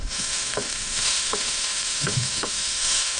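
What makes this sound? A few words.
frying pan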